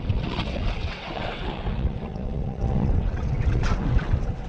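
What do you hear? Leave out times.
Wind buffeting the microphone aboard a small boat at sea, with water splashing against the hull and a faint steady hum underneath.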